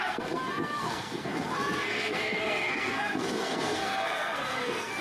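Pro-wrestling ring sounds: a few sharp thuds of bodies striking and hitting the ring canvas, with scattered shouts and calls from a small crowd.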